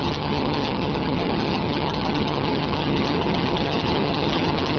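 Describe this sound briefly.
Steady, dense rushing noise over a low steady hum on the deck of a working fishing vessel: wind and sea with the ship's engine running.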